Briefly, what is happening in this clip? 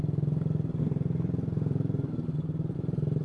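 Motor scooter with an aftermarket SC Project open 'brong' exhaust.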